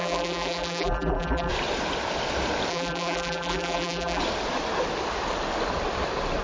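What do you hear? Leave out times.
Steady rushing of flowing water, like a stream or small river running.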